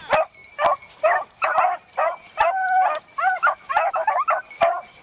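Beagles yipping and whining in quick short cries, about two a second, with one longer held note about three seconds in. A few sharp clicks sound among the cries.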